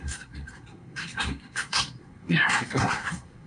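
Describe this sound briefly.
Scattered clicks, knocks and rustles of the overhead camera and its mount being handled and repositioned over a sketchbook.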